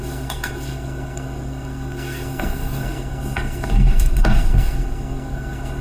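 Pen stylus tapping and scratching on a tablet while handwriting, in a few sharp clicks, with a cluster of heavier knocks about three and a half seconds in. A steady low electrical hum runs underneath.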